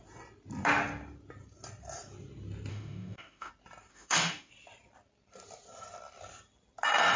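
Aluminium saucepans being handled, knocking against each other or the counter: a clink about half a second in, another sharp one a little before halfway, and a louder run of clattering near the end.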